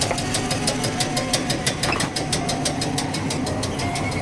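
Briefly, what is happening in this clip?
London & Port Stanley interurban car No. 8, a 1915 electric railcar, rolling along the track overhead: steel wheels on the rails with a rapid, regular clicking throughout.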